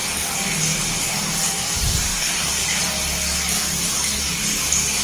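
Steady bubbling water noise from aquarium aeration in fish tanks, with a faint low hum partway through.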